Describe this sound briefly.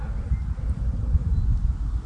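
Outdoor lakeside ambience: a steady low rumble on the microphone, with a few short bird calls and scattered clicks.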